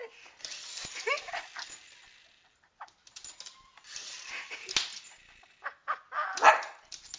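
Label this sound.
dog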